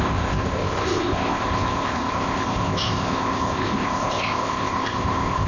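A steady low mechanical hum, with a thin, steady high tone held above it.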